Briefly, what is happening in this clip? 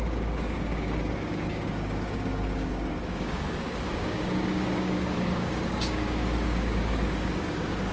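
Mercedes-Benz O405 GN2 articulated bus engine running under way, heard from inside the bus. The engine note shifts several times as the bus drives, with a steady low rumble throughout.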